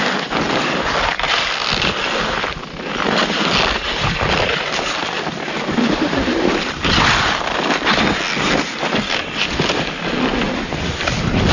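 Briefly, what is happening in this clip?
Skis hissing and scraping through soft snow in surges as each turn bites, with wind buffeting the microphone underneath.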